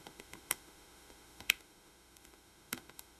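Small, scattered ticks and clicks of a precision craft knife and fingertips working carbon-fibre vinyl wrap on a laptop lid as the vinyl is cut and pulled back, with three sharper clicks about a second apart, the middle one loudest.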